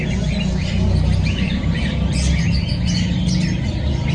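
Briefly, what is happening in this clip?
A roomful of caged small parrots (budgerigars, lovebirds and cockatiels) chirping and squawking all at once in a dense, unbroken chatter, over a low steady rumble.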